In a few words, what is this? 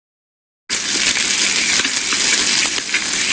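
sizzle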